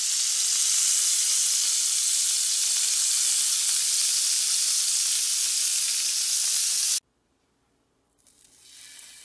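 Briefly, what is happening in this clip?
Bacon sizzling in a hot cast iron pan, a steady fat-spitting hiss.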